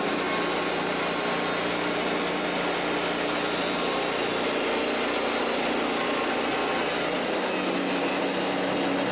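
Wood-Mizer LT40 Wide portable bandsaw mill running steadily, its band blade cutting through a sycamore log, an even rushing noise with a faint low hum under it.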